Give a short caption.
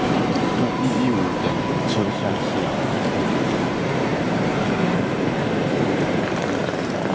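Railway station hall ambience: a steady, reverberant wash of indistinct voices and background noise.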